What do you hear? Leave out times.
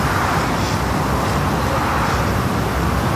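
Steady outdoor background rumble with a hiss above it, even throughout with no distinct events.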